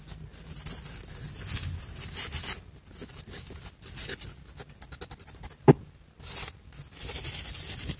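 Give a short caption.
A brush scrubbing rusty steel pliers halves in a tub of liquid, in bursts of quick scratchy strokes with short pauses.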